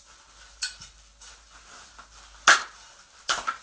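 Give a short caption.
Parts of a keyboard stand knocking and clinking as they are handled and fitted together: a string of separate sharp clanks.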